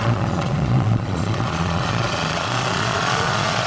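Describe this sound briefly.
Engines of lifted, big-tyred mud trucks revving hard under load, rising and falling in pitch, as one tows a pickup stuck deep in mud.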